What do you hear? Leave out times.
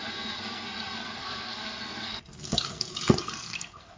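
Tap water running into a stainless-steel bowl lined with wet gauze, submerging the bean sprouts.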